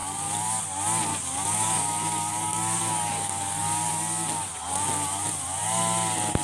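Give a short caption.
Backpack brush cutter with a Mitsubishi TU33 two-stroke engine running at high speed while cutting tall grass, its pitch wavering up and down as the cutting head takes and sheds load, with a few sharp ticks of debris.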